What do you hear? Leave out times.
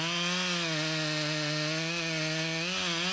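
Two-stroke chainsaw running at high revs and cutting a felling notch into a large oak trunk near the base. Its pitch sags and recovers again and again as the bar loads up in the wood.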